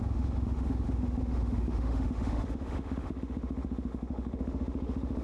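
Suzuki DR-Z400SM supermoto's single-cylinder four-stroke engine heard from the rider's seat, running as the bike rolls along the street, then turning to an even, rapid pulsing from about one and a half seconds in as the bike slows and pulls up to the curb.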